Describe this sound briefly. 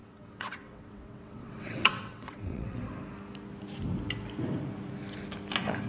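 Small tabletop handling sounds of a glue stick, paper cutouts and clear plastic ornament halves: scattered light clicks and taps.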